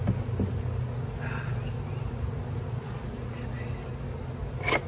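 Honeybees humming around an opened hive, a steady drone, with one sharp click near the end.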